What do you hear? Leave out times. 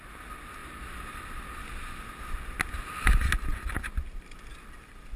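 Mountain bike ridden along a dirt singletrack, heard from a helmet camera: a steady low rumble of tyres and air on the microphone.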